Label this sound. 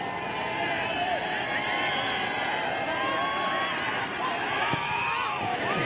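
whistle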